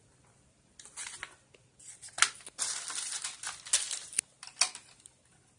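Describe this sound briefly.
Clear plastic bag crinkling and rustling in irregular bursts as it is handled over a computer keyboard, after a few light clicks of handling.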